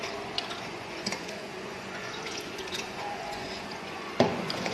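Soft eating and hand-mixing sounds: wet squishing of rice and curry with small clicks, then dal poured from a ceramic bowl onto the rice. A sharp knock near the end is the loudest sound.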